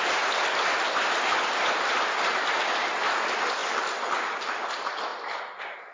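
Audience applauding: a dense patter of many hands clapping, fading away over the last second or so.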